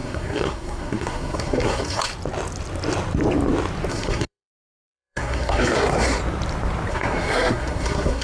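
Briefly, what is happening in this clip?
A person eating close to the microphone: crunchy bites and chewing.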